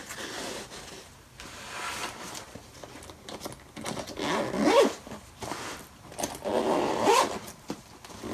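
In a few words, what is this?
zipper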